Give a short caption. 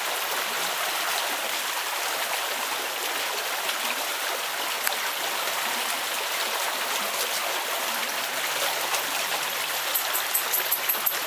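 Shallow creek running, a steady rush of water, with dogs wading through it.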